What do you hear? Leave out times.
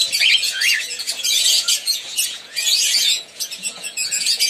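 A flock of cockatiels chirping and chattering continuously, many short high calls overlapping, with rapid clicking from beaks picking at grain in a hand.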